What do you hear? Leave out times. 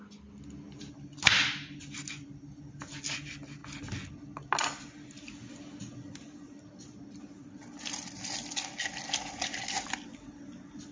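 An orange half being twisted and pressed by hand on a manual citrus reamer, giving three spells of wet rasping as the juice is squeezed out.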